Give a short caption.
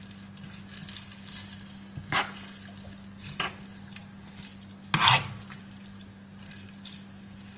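Pan of cabbage-and-dumpling hot pot cooking on an induction hob. First there is a faint steady hum and a few sharp taps of a utensil on the pan.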